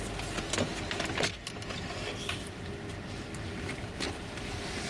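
Clips on the RAV4's plastic lower dashboard panel snapping loose as the panel is pulled free, heard as about five sharp plastic clicks and knocks, the loudest near the start and just under one and a half seconds in.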